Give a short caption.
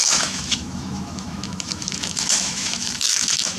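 Velcro hook-and-loop straps on Woof Wear horse boots being ripped open again and again.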